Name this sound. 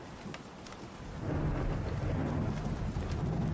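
thunderstorm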